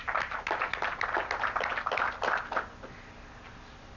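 Brief scattered applause from a small audience, a dense patter of irregular claps that thins and dies out about three seconds in, leaving faint room tone.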